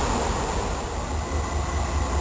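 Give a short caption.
Diesel freight locomotives rumbling, a deep engine sound that grows steadily louder.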